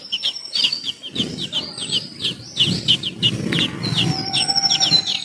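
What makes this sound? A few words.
nestling birds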